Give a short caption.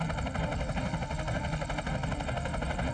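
Helicopter hovering low, its rotor beating in a fast, steady chop.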